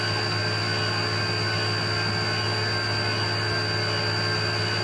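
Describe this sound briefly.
Thread rolling machine running steadily as its two grooved dies roll threads into a steel bar: an even hum with a thin high tone above it.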